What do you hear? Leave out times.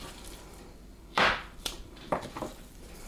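Knife cutting through raw pork spare ribs on a cutting board: small scrapes and clicks of the blade.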